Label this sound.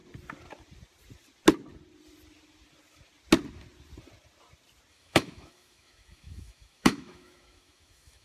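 splitting axe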